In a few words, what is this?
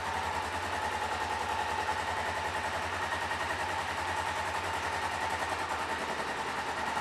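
motorcycle engine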